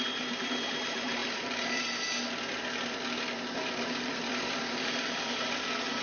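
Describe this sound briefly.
Bandsaw running steadily and cutting, a continuous motor hum under the hiss of the blade.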